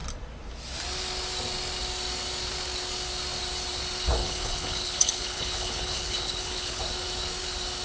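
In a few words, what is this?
machine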